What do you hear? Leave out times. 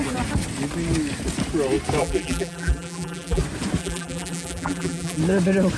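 Indistinct chatter of people on a hiking trail, with scattered sharp clicks and knocks over a steady background hiss.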